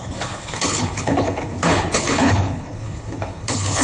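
Metal spoon scraping and clinking against an aluminium kadai as potatoes and spice powders are stirred, with several sharp strokes about a second apart.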